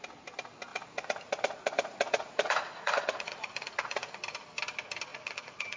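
Wooden drumsticks clicking in a quick rhythm, part of a snare solo. The clicks grow denser and louder toward the middle, with a few sharper cracks about halfway through.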